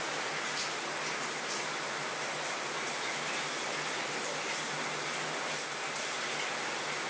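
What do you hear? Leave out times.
Steady rain falling on a cruise ship's mostly metal balcony, the drops pattering and rattling on the metal, with a steady low hum underneath.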